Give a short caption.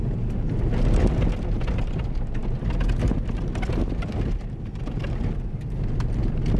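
Toyota vehicle driving on a rough dirt track, heard from inside the cabin: a steady low rumble of engine and tyres on gravel, with occasional knocks and rattles from the bumps.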